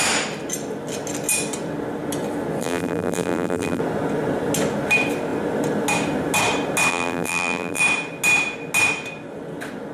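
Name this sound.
hammer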